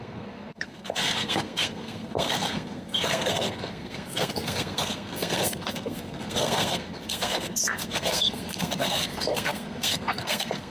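Quick, irregular scraping strokes of a wire-pinned brush dragged through the pile of a tufted yarn rug, brushing out loose fibres. The strokes begin about half a second in and come several times a second.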